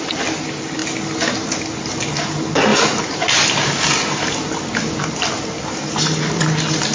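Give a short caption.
A few sharp taps and knocks on a metal tabletop as baby macaques move about and handle jackfruit, over a steady low hum.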